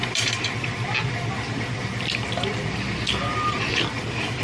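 Wet, sticky clicks and squishes of roast chicken being eaten by hand, from chewing and from fingers pulling the meat apart, scattered about a second apart over a steady low hum.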